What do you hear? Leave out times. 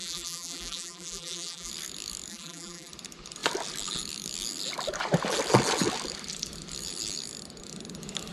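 Spinning reel being cranked steadily to bring in a hooked, fighting trout.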